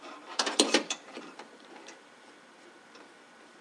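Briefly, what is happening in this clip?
Small steel parts of a fabricated accelerator pedal bracket and its linkage rod knocking and rattling against each other and the steel table top as they are handled and fitted together.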